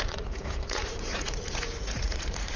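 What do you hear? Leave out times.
Thin plastic wrapping crinkling as it is pulled off a small battery pack by hand, a run of quick, irregular crackles.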